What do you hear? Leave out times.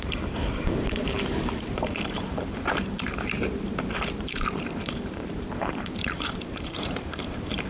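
Close-miked eating of noodles with chicken and snow fungus.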